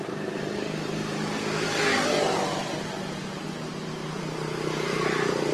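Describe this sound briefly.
Passing road traffic: a steady engine hum.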